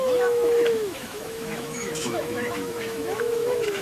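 Two cats in a standoff, yowling: long, drawn-out, wavering calls. The first fades out about a second in, and the next is held fairly steady almost to the end. It is a rival's warning yowl before a fight, which the uploader takes to be over a female.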